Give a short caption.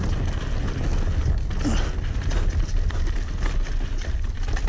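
Wind rumbling on the microphone of a helmet camera during a fast mountain-bike descent, mixed with the rattle and knocks of the full-suspension enduro bike's tyres, chain and frame over dirt, roots and rock.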